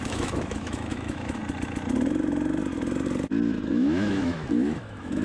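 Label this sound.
dirt bike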